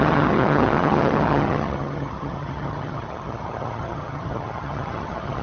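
Road traffic: a vehicle goes by loudly for the first two seconds, then steady engine hum and road noise.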